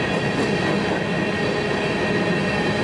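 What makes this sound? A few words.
freight train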